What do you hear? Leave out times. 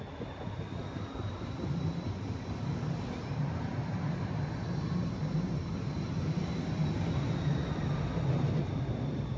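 Siemens Combino (Rheinbahn NF8U) low-floor Stadtbahn trams running by on the tunnel ramp.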